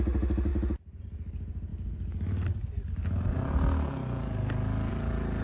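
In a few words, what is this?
motorcycle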